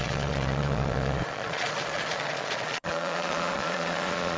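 The 351 Cleveland V8 of a 1978 Ford F350 tow truck running under acceleration, heard from inside the cab. About one and a half seconds in, the low engine note drops away. Near three seconds in the sound cuts out for an instant and comes back with a different, higher engine note.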